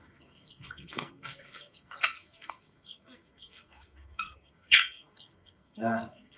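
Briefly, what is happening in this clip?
Baby macaques giving short high squeaks and chirps at food.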